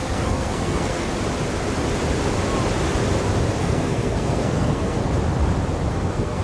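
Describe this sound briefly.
Wind buffeting the microphone over the rush of water and the steady drone of a motorboat engine.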